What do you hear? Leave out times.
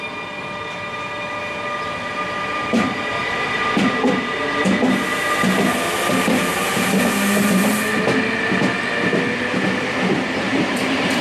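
SBB Re 460 electric locomotive departing with a train of double-deck coaches: its traction equipment whines in steady and slowly rising tones as it gathers speed.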